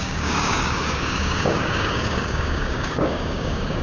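Lonestar volcano ground fountain with coloured stars burning with a steady rushing hiss. Two short dull pops come about a second and a half apart.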